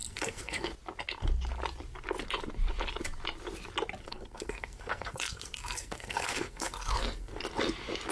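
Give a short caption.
A person chewing food close to the microphone, with many short, crisp crunches throughout.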